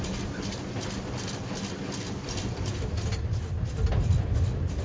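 Orenstein & Koppel 0-4-0 steam locomotive running, heard from its cab: quick, even exhaust beats over a steady low rumble and rattle of the cab and wheels. The rumble swells about four seconds in as the locomotive runs onto a bridge.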